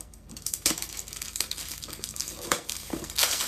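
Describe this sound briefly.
Cardboard perfume box being handled and opened: a few sharp taps and clicks.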